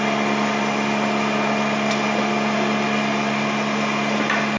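Steady background hum, with one sharp metallic clank that rings briefly near the end as the floor jack and its long steel handle lever against the base of the heavy mill.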